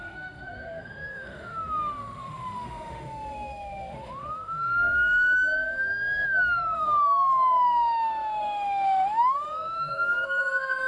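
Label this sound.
fire truck siren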